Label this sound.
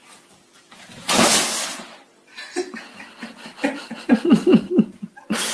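laughter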